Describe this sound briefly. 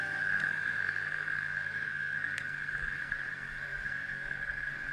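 Arctic Cat ZR500 snowmobile's two-stroke twin engine running under way, revving up and easing off several times.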